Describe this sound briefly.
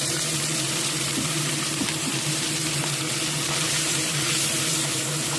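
Rice noodles and sauce sizzling in a hot frying pan over a gas flame: a steady hiss over a constant low mechanical hum, with a few faint ticks.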